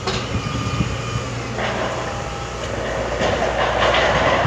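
Heavy earth-moving machinery at work: a diesel engine runs steadily under metallic clanking and rattling. From about two seconds in, a rough scraping rush builds and grows louder.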